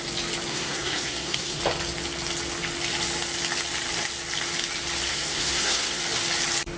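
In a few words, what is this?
frying food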